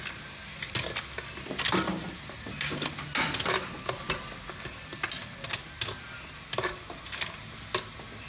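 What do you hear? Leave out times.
Metal spoon clinking and scraping against a metal wok while stir-frying diced vegetables, over a steady sizzle of frying.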